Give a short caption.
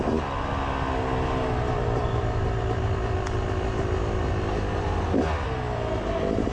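Dirt bike engine running at light throttle, heard close up, with a few short revs; its pitch eases down as the bike slows.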